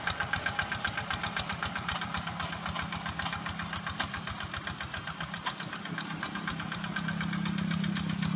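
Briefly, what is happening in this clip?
Two-wheel hand tractor's single-cylinder diesel engine chugging steadily under load as it pulls a plow through paddy mud, in a fast even knock.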